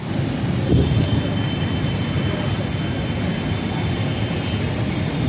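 Steady low rumble of outdoor city background noise, with a single short thump about a second in.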